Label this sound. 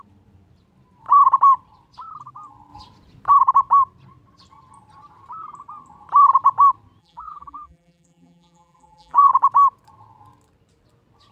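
zebra dove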